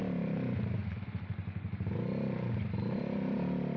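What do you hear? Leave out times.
Motorcycle engine close by, idling with a fast low putter.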